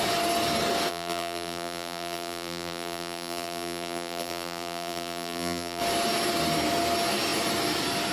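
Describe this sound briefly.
A carpet-cleaning vacuum motor running steadily: a constant rushing hiss with a steady whine in it.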